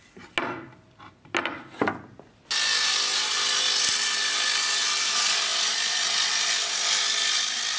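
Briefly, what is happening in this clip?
Woodworking surface planer (jointer) running and planing a wooden board.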